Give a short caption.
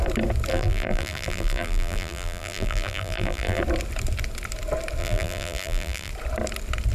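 Underwater sound through a camera's waterproof housing: a steady low rumble of moving water with many scattered clicks and crackles.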